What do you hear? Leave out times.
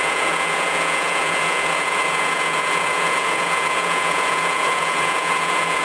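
Colchester Mascot geared-head lathe spinning its chuck at 890 rpm: a steady whine with two clear tones over the gear noise.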